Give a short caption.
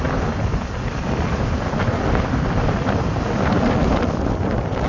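Wind rushing and buffeting over the microphone of a motorcycle at speed, mixed with the motorcycle's running engine and tyre noise on the road.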